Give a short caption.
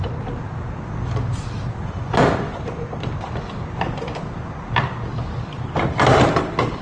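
Sharp clicks and knocks of plastic and fibreglass body parts being handled and fitted by hand, as a C5 Corvette's fuel door and quarter-panel edge are set in place.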